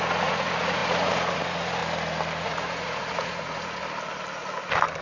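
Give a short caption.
Vehicle engines running, with tyre noise on a gravel road, in short clips cut together. A log skidder's diesel engine is heard first.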